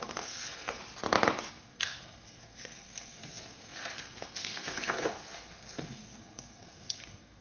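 Pages of a picture book being turned and handled: a few short rustles of paper and light taps.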